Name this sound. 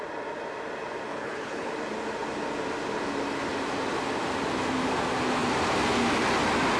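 train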